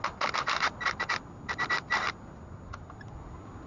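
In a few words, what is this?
cordless drill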